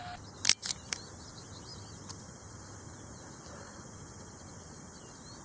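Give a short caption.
Handheld camera noise: scattered handling clicks over a faint steady high hiss.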